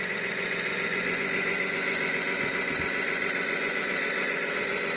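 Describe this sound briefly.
Simulated diesel truck engine sound from an RC cab-over truck's sound module, idling and running steadily.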